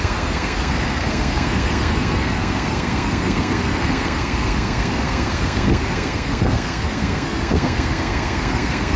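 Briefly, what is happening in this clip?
Victoria Falls, a very large waterfall, making a steady, loud rushing roar of falling water.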